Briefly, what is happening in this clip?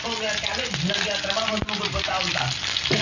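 Pork cubes, garlic and red onion sizzling in hot oil in a frying pan, with a steady crackle of small pops and a wooden spoon stirring.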